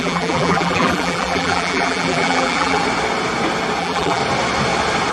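Kobelco hydraulic excavator's diesel engine running steadily as it digs, with two short knocks about half a second in.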